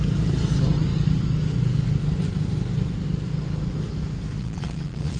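A motor vehicle's engine running steadily as a low rumble, with a faint click or rustle near the end.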